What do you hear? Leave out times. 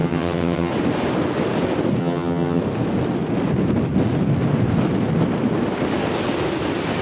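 Heavy wind buffeting the camera microphone: a steady, loud, low rumble of wind noise.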